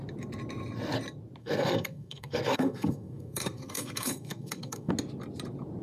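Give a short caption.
A few short, irregular strokes of a small hand file on the steel lugs of a Galil rifle bolt, taking down high spots to force-match the bolt. Light metal clicks follow as the bolt is handled and fitted into the receiver.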